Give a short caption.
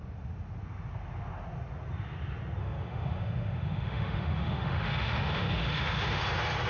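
Fuji Dream Airlines Embraer E-Jet on its takeoff roll, its twin turbofan engines at takeoff power.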